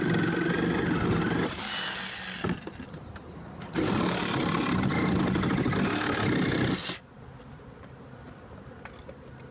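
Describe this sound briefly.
Cordless handheld vacuum running against a bee-covered wall, sucking up honey bees.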